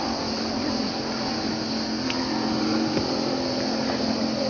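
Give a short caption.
Steady hum of a tour boat's engine running, with a constant high-pitched hiss over it.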